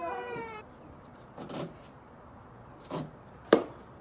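A high, drawn-out, wavering cry in the first second. Then two short scuffs and a single sharp knock near the end, the loudest sound.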